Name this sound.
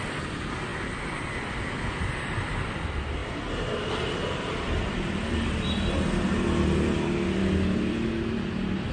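traffic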